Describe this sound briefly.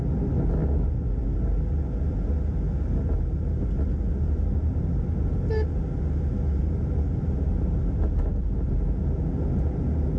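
Car driving, heard from inside the cabin: a steady low rumble of engine and tyre noise.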